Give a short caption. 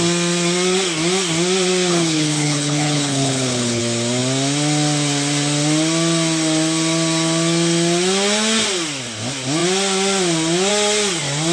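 Chainsaw running hard and cutting into black locust wood, its engine pitch sagging and picking back up many times as the saw loads in the cut and the throttle is eased and squeezed again.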